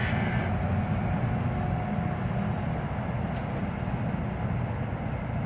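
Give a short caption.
Loram rail grinder grinding the rail as it passes: a loud, steady, harsh rush of stones on steel over the machine's rumble.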